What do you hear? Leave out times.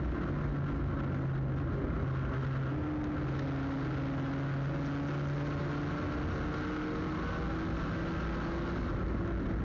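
Sport compact race car's engine running at racing speed, heard from inside the car over loud wind and road noise, its pitch climbing several times as it accelerates.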